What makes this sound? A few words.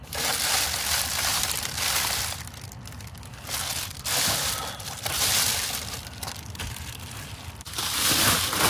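foil window cover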